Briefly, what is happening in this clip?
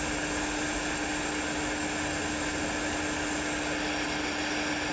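Hot air rework gun blowing steadily onto a laptop motherboard, a constant rushing hiss with a steady hum under it, as solder is reflowed to refit inductor coils.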